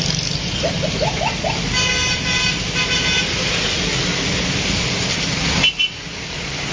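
Road traffic with a steady low engine rumble, and a vehicle horn honking twice, about one and a half seconds in and again a second later.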